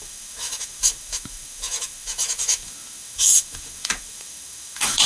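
Pen writing on a sticky note: faint, quick scratching strokes, with a few louder sharp strokes near the end.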